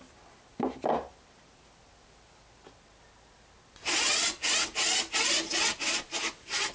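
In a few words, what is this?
hand tool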